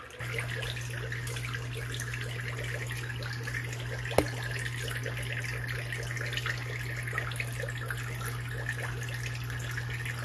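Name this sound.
aquarium water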